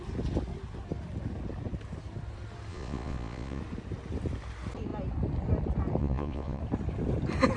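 Wind buffeting the microphone, a steady low rumble with no clear tone. A voice starts just before the end.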